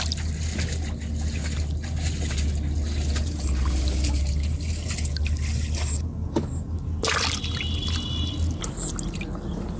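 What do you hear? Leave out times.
Water splashing and sloshing in a shallow flooded field as a hand and a climbing perch move through it, with a series of sharp splashes.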